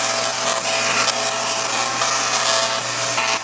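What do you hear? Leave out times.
High-voltage arcs from a large Tesla coil striking a man's metal mesh Faraday suit.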